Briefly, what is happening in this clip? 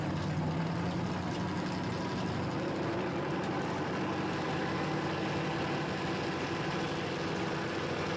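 Drag car's V8 engine running loud at the strip.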